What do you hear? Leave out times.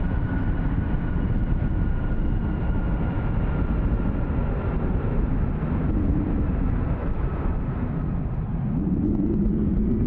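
Jet airliner engines passing close by.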